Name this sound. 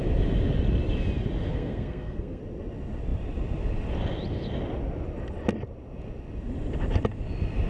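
wind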